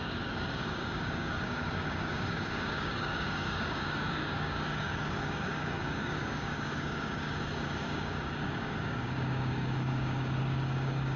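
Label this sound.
aircraft tug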